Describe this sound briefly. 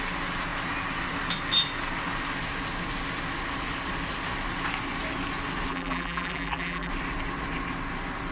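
Pork frying with a steady sizzle in a nonstick pan on an induction cooktop, over a steady hum.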